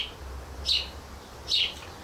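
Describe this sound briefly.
A small bird chirping.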